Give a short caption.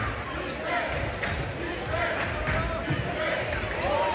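Basketball game in a gymnasium: a ball bouncing on the hardwood court under the chatter and shouting of the crowd in the stands, echoing in the large hall.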